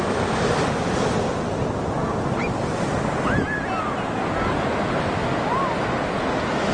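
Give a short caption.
Heavy ocean surf breaking and foaming up a sandy beach at the water's edge, with wind buffeting the microphone.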